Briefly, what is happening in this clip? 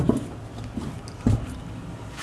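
T-handle wrench turning the centre bolt that holds a top-loading washing machine's plastic pulsator, with irregular metal clinks and knocks as the tool works the bolt loose.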